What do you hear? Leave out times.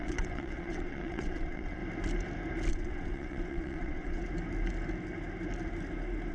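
Steady rolling noise of a bicycle on an asphalt road: tyre rumble and wind buffeting on the bike-mounted microphone.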